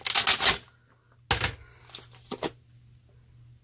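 A clear plastic food container crackling and clicking as it is opened and handled, in a quick flurry during the first second, then a single sharp knock about one and a half seconds in and two small clicks shortly after.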